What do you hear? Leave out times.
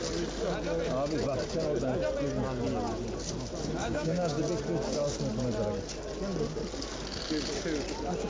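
Crowd talking at once: many overlapping voices, none standing out clearly.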